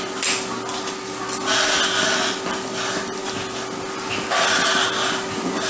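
Pen scratching softly on paper as a list is written, with quiet breaths, a single click about half a second in, and a faint steady hum underneath.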